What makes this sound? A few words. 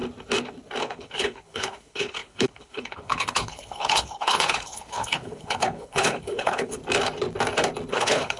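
chewing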